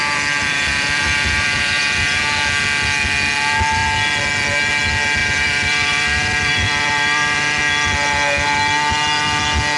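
Stihl chainsaw running at full throttle while ripping lengthwise through a mahogany log, its engine note steady. Near the end the revs drop and rise several times.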